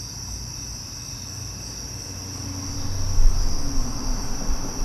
Leesburg, VA, USA - Nighttime sounds
Sounds of a summer night in Leesburg, VA. Recorded on a Tascam DR-07MKII with internal mics in A-B (wide stereo) position.
Post-processing included: trimming start and finish (with fades), cutting two small sections of distortion in the middle, and normalizing.
Recording starts at about 12:33am on August 16, 2015.
16 August 2015